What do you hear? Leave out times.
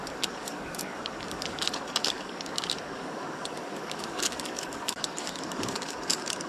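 Plastic instant-noodle and seasoning packets crinkling and crackling in the hands, in several louder bursts with scattered clicks between, over a steady rushing noise.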